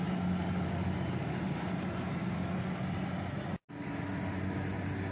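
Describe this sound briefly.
Kubota DC-70 Plus rice combine harvester running while it cuts and threshes, its diesel engine and threshing works making a steady, loud drone with a low hum.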